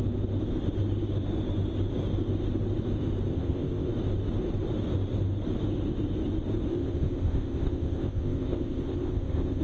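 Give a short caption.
Airplane engine and propeller droning steadily in flight, with wind noise over it and no change in power.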